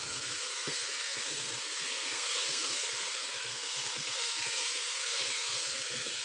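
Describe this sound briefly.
Chicken pieces sizzling steadily in a stainless steel pot.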